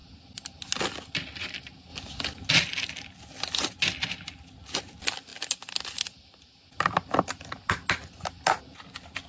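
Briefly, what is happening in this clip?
Close-up handling sounds.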